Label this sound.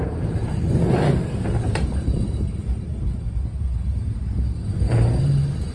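car engine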